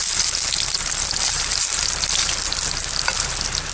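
Lorne sausage sizzling in beef dripping in a frying pan over a wood fire, a steady hiss with scattered crackles. A sharp click about three seconds in.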